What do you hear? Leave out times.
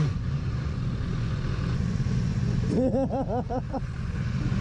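BMW motorcycle engine revving up and down as the bike is ridden, its pitch climbing and dropping again and again through throttle and gear changes, over a steady rush of wind and road noise.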